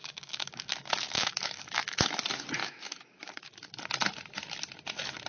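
Trading card pack wrapper crinkling and tearing as it is handled and torn open by hand: a dense, irregular run of crackles with a short pause about three seconds in.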